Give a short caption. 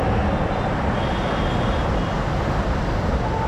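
Yamaha R15M motorcycle riding in slow city traffic: its single-cylinder engine is running under way beneath a steady rush of wind and road noise.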